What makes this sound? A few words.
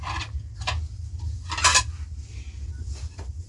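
dishes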